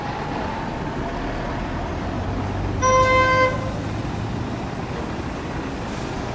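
Street traffic passing close by on cobbles, with a single car horn honk of under a second about three seconds in.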